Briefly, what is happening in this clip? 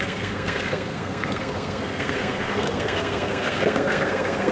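G-scale electric model railcar running along garden track toward the microphone and past it: its wheels rattle and click on the rails, growing louder as it comes close.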